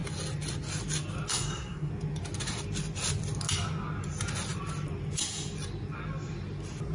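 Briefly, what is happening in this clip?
Kitchen knife peeling and cutting raw sweet potatoes by hand: irregular sharp clicks and snaps as the blade cuts through the firm flesh.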